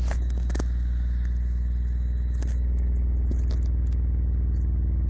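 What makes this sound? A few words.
subwoofer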